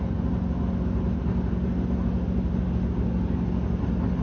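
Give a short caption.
Race car engine running at a steady held speed in a garage stall, an even drone.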